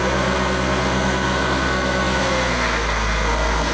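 Tractor engine running steadily while driving a single-row maize chopper, its low note shifting about two and a half seconds in.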